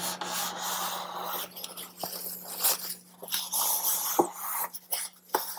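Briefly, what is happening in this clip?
Paper towels rubbing and scrubbing over a plastic saddlebag lid, wiping off excess silicone in irregular strokes with a few light ticks. A steady low hum runs underneath.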